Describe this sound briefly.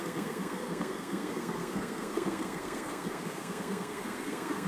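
Creek water rushing and splashing over rocks and small cascades, a steady rushing sound.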